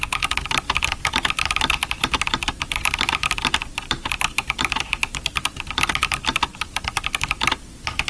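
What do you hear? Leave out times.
Rama Works Kara SEQ2 60% mechanical keyboard with unlubed Kinetic Labs Salmon tactile switches, lubed Matrix stabilizers and GMK keycaps, no case dampening, typed on steadily as a sound test. A continuous patter of keystrokes with a few brief pauses.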